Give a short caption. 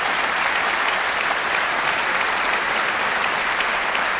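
Concert-hall audience applauding.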